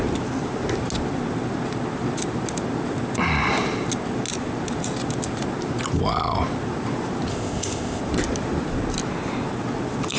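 Light scattered clicks and handling noise from a metal caliper being slid and set against a small hobby servo, with a few louder brief rubs about three seconds in and near the end. A short murmured voice sound about six seconds in.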